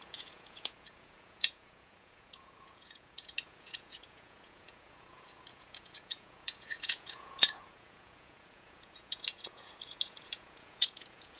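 Irregular sharp clicks and small metallic snaps of pliers working a thin metal shield cover loose from a circuit board. They come sparsely at first and bunch up about seven seconds in and again near the end.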